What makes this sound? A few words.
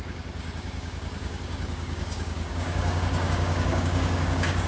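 sawmill engine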